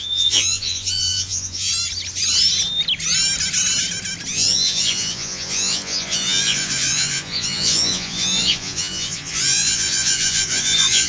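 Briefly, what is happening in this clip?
Bird-lure recording of many small songbirds calling at once: a noisy, dense chorus of chirps and rapid trills.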